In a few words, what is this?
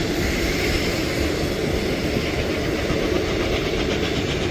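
steam train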